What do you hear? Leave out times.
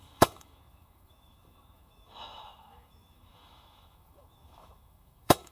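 Paintball markers firing.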